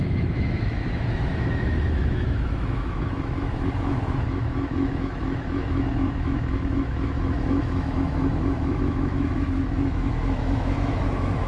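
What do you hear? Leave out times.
Honda Fireblade's inline-four engine dropping in pitch as the bike slows in traffic.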